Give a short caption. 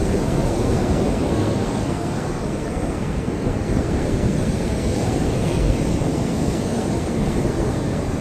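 Rough surf breaking and washing up a sandy beach, with wind buffeting the microphone.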